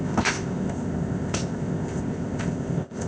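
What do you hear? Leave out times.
Fastpitch softball pitches smacking into a catcher's mitt.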